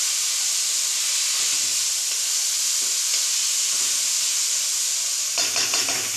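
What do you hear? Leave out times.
Diced chicken and carrots frying in oil in a wok, stirred with a spatula: a steady, loud sizzling hiss.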